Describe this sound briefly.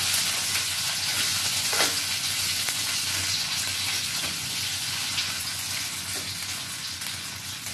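Diced boiled potatoes sizzling in hot ghee with spices in a nonstick kadhai, stirred with a wooden spatula.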